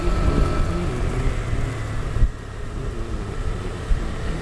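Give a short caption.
Honda Vario motor scooter running steadily along the road, its engine hum under road and wind noise, with traffic around.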